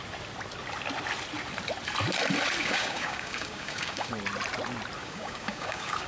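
Water splashing and sloshing as several monkeys swim and wrestle in a pool, with a loud splash about two and a half seconds in.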